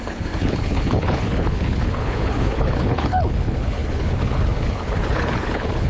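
Wind buffeting the microphone together with a mountain bike's tyre and frame noise on a dirt trail during a fast descent. It makes a steady, heavy rumble, with one short falling tone about three seconds in.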